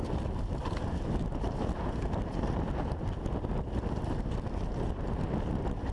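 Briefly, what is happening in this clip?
Steady wind rumble on the camera microphone mixed with tyre noise as a mountain bike rolls down a dirt singletrack, with a few sharp clicks and rattles from the bike over the bumps.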